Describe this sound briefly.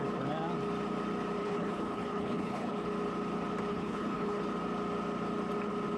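Balzers HLT-160 dry helium leak detector running, its Edwards ESDP-30 dry scroll pump giving a steady hum of several fixed tones.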